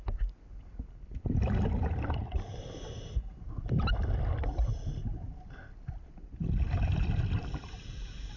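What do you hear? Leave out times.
A diver breathing through a regulator underwater.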